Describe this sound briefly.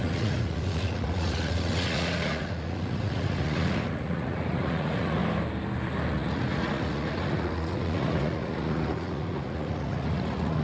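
Mud trucks' open-header V8 engines running hard as they dig through the mud pit, the loud engine note rising and falling.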